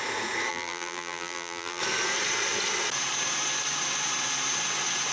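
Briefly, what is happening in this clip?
Electric mixer beating eggs and sugar for pizzelle batter.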